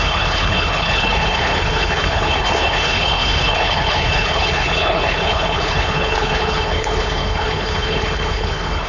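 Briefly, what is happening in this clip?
EMD diesel locomotives, an SD40-2 leading a Soo Line SD60, idling at a standstill: a steady low engine rumble with a constant whine over it.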